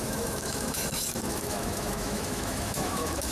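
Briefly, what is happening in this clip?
Food frying on a flat griddle, sizzling steadily.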